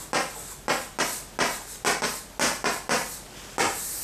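Stick of chalk writing on a chalkboard: about a dozen quick, sharp taps and short scratches as characters are written, then one longer scrape near the end as a line is drawn under the word.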